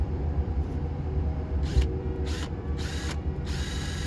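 Power drill boring a small pilot hole into the centre-punched stub of a broken bolt, the first step before using a stud extractor. A few short bursts come first, then the drill runs steadily from about three and a half seconds in.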